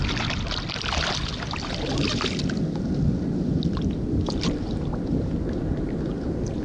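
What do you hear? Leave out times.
Water sloshing and splashing beside a fishing kayak as a hooked fish is brought to the surface and lifted aboard, with a few short bursts of splashing and handling over a steady low rumble.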